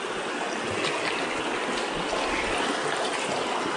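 Shallow, rocky creek flowing steadily, with the splash and slosh of trail-running shoes wading through the ankle-deep water.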